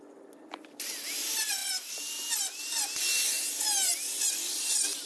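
Power tool with a cutoff wheel cutting through welded field-fence wire. It starts about half a second in, and its whine dips and rises in pitch as the wheel bites into the wires. It stops just before the end.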